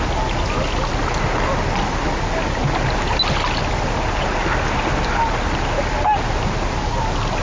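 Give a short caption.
Waterfowl calling: a few scattered short honking calls.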